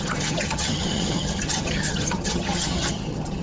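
A paintbrush being swished and rinsed in a container of liquid to clean off acrylic paint, with irregular small splashes and clicks over a steady low hum.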